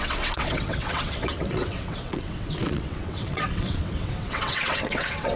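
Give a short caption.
Hands washing food in water in a stainless steel basin: irregular splashing and dripping as the pieces are rubbed and swished.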